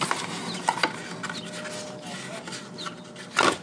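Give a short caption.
Cardboard packaging rustling and scraping as a glass mason-jar candle with a metal lid is worked out of its cardboard divider insert.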